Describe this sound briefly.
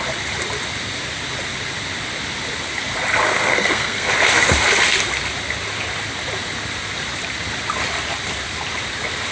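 Water sloshing and splashing as a person wades chest-deep through a muddy river, over the steady flow of the stream.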